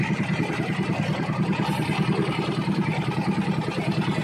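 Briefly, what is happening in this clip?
Small fishing boat's motor running steadily under way, with water rushing along the hull.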